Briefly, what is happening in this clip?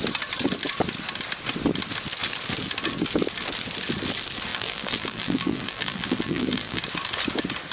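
Mountain bike rolling over a dirt and gravel trail, heard through a camera mounted on its handlebar: steady tyre and trail noise with a constant clatter of small knocks and rattles.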